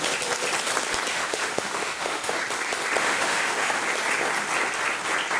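Audience applauding: many people clapping in a dense, steady patter that starts abruptly.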